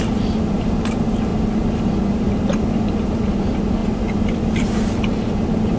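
Steady low hum inside a truck cab, with a few faint soft clicks.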